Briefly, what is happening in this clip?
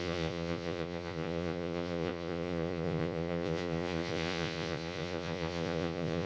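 Electric meat grinder running steadily, its motor humming.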